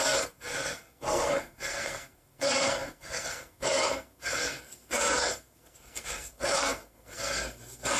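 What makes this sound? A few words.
breathing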